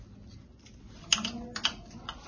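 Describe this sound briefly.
Stainless steel shaker cups and clamp parts of an electric milk-tea shaker being handled and fitted by hand: scattered metallic clicks and knocks.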